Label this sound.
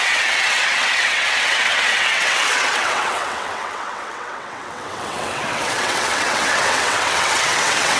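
train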